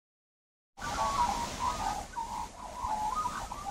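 Silence for about a second, then birds calling in short chirps and trills over faint outdoor background noise.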